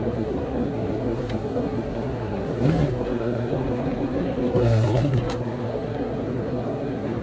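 Steady road and engine noise heard inside a car cabin at freeway speed, with two brief louder bumps about two and a half and four and a half seconds in.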